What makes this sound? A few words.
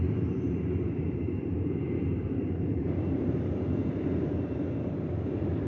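jet engine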